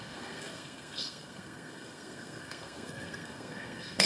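Needle-nose pliers working at a nail stuck in a trailer tire's rubber tread, heard only as faint clicks and one brief scrape about a second in, over quiet room tone; the pliers fail to pull the nail out.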